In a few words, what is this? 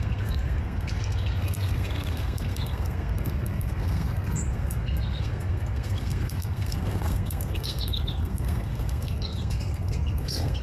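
bird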